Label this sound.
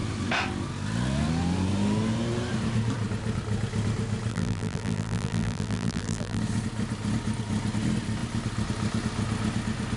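motorcycle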